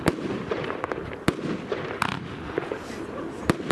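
Evolution 'Double Gold' 30 mm fireworks battery (cake) firing: about five sharp bangs of shots going off, the last two close together near the end, over a continuous rumble from the show.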